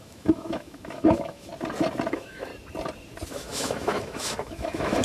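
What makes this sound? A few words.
torque converter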